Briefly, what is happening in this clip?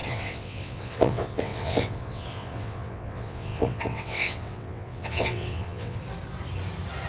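Knife blade tapping and scraping on a round pastry board while cutting rolled dough into small squares and sliding the pieces apart: irregular sharp clicks, a few stronger taps among softer scrapes.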